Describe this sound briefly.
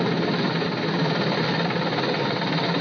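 Large military helicopter flying low and hovering close overhead.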